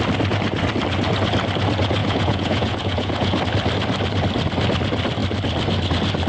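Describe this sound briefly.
Small water turbine running under partial admission: steady rushing water with a fast, continuous rattle as water and air swirl into its intake.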